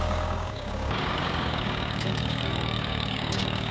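Tractor engine running at idle, a steady low hum whose tone changes about a second in.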